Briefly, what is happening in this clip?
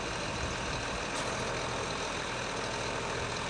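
Tractor engine idling steadily, with no change in speed.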